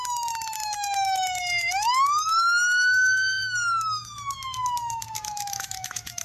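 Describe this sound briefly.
Police car siren on wail.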